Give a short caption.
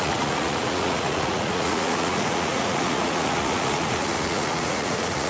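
Steady, even rush of river water pouring over a weir cascade.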